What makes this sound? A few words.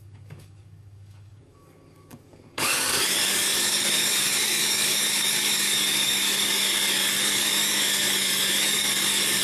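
food chopper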